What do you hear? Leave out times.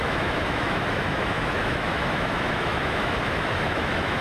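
Steady rush of wind and propeller-engine noise on a camera mounted under the wing of a single-engine skydiving plane in flight.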